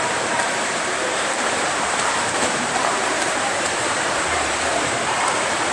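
Steady splashing and churning of an indoor swimming pool's water as swimmers swim laps.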